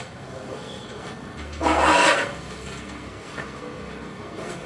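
A man eating biryani and rice by hand: fingers working the rice on the plate and chewing, with one louder rasping noise lasting about half a second, one and a half seconds in.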